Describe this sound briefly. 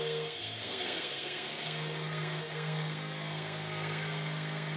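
Small CNC milling machine's spindle running steadily while a quarter-inch end mill rough-profiles a 304 stainless steel blank.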